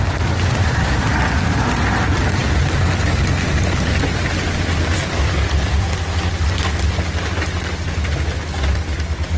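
Rain falling steadily: a constant hiss with scattered drop ticks over a low rumble.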